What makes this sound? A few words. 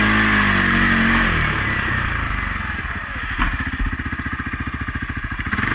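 ATV engine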